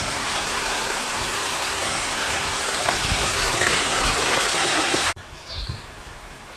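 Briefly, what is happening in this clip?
Rushing creek water close by, a steady, even rush of a mountain stream.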